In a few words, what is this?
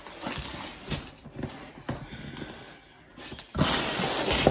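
plastic bag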